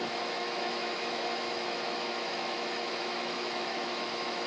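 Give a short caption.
Sullivan Palatek 50 HP rotary screw air compressor, driven by a 480-volt electric motor, running steadily: a loud, even machine noise with several steady whining tones over it.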